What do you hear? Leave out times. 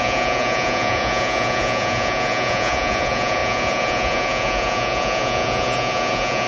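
FDM 3D printer running mid-print, its cooling fans giving a steady whirring hiss with a few constant whining tones over it.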